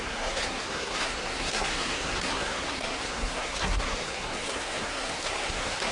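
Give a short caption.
Water running steadily, the even rush of a flowing stream, with scattered sharp ticks through it.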